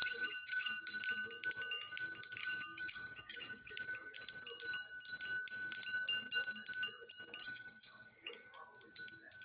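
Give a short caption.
Wind chime with silver metal tubes under a spiral wire top and a metal ball striker, ringing continuously with bright high tones.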